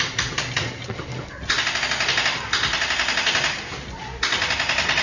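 Airsoft electric guns firing three full-auto bursts of about a second each, with short gaps between them. Before the bursts there is a steady rapid ticking for about a second and a half.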